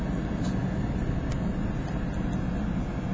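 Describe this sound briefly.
Cats purring right at the microphone: a steady, unbroken low rumble.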